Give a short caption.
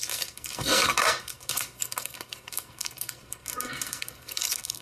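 Trading-card pack wrapper being torn open and crinkled by hand.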